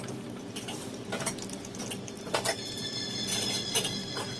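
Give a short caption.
Greyhound gnawing a raw meaty bone, with irregular cracks and clicks of teeth on bone throughout.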